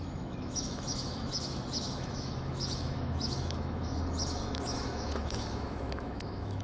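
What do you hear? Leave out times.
Small songbirds chirping over and over in quick runs of short, high notes, over a low steady hum, with a few sharp clicks.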